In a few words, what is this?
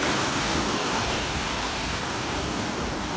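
surf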